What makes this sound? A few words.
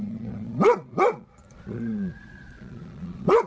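dog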